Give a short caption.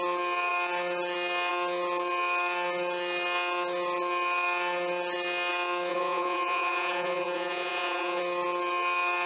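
Homemade CNC milling machine cutting metal with a 4 mm end mill: a steady spindle whine over a high cutting hiss.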